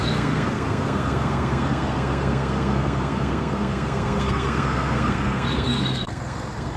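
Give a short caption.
Street traffic noise: a steady low engine hum from nearby motor vehicles over a general road hiss.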